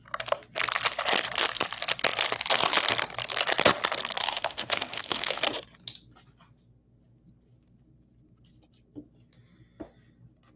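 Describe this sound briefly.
Foil wrapper of a 2019 Bowman Draft card pack being handled and torn open.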